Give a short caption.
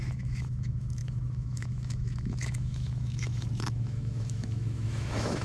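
Small clicks and ticks of a plastic hook remover working a swallowed hook out of a yellow perch's mouth, over a steady low hum.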